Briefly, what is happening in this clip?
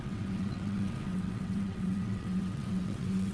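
Cars driving off across a level crossing on a wet road as the boom gates rise.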